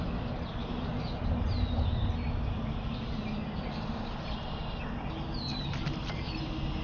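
Open-air ambience on the water: a steady low rumble of wind, with a few faint, short, falling bird chirps and a couple of faint clicks near the end.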